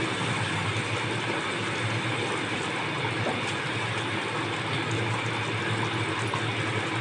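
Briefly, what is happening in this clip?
Chicken curry gravy in a pan simmering with a steady sizzling, bubbling hiss just after warm water has been added.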